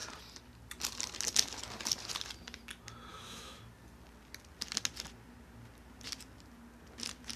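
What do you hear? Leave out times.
Close-miked eating of a Western Bacon Cheeseburger with crunchy onion rings and bacon: sharp crunches and wet chewing, with some paper wrapper crinkling.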